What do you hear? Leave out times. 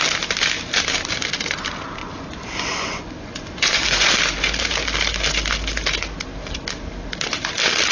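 Small clear plastic bags of round resin diamond painting drills crinkling as they are handled and flattened between the fingers. The crinkling comes in irregular spells with brief lulls.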